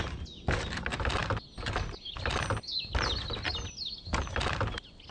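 Irregular wooden knocks and clatters as short sticks are dropped and laid into a small wooden toy trailer, with small birds chirping in the background.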